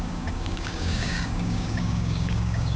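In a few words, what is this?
vehicle engine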